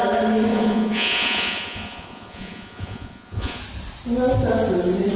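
A person's voice making drawn-out sounds without recognisable words, in two stretches, with a brief hiss in between.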